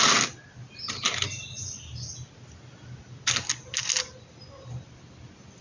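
Plastic cases of carbide lathe inserts being handled and slid on a rough surface: a brief loud scrape at the start, then a few quick, light plastic clicks a little past the middle.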